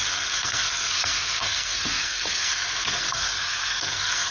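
Raw chicken drumsticks, onion and garlic frying in oil in a non-stick pan with a steady hiss, while a wooden spatula stirs them, knocking sharply against the pan about eight times at uneven intervals.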